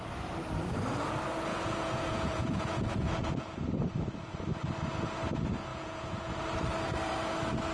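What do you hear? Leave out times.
2008 International 7400 bucket truck's MaxxForce DT 7.6 L inline-six turbo diesel running.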